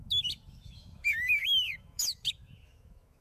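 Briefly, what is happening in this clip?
Oriental magpie-robin singing loudly: bouts of rapid, varied whistles and chirps with short pauses between them.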